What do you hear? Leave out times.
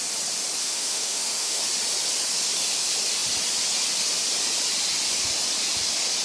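Leaves of the forest trees rustling in the wind: a steady, even hiss that swells slightly and holds.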